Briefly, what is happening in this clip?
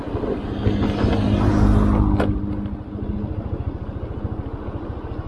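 Motor scooter running at low speed, with steady engine and road noise.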